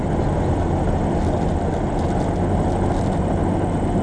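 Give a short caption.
Diamond HK36 TC100 Super Dimona's Rotax 912 flat-four engine and propeller running steadily, heard from inside the cockpit.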